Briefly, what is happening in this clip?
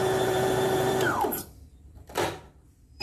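Electric motor of a CNY portable embroidery machine running with a steady whine.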